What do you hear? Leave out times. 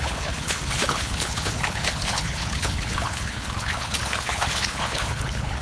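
Shallow stream water trickling and splashing as a person wades through it and rinses fish by hand in the water.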